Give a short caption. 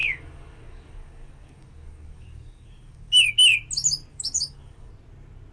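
Orange-headed thrush singing.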